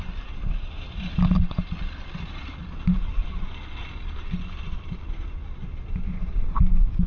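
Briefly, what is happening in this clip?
Small belt-driven antique threshing machine running with a steady mechanical rattle, over irregular low thumps.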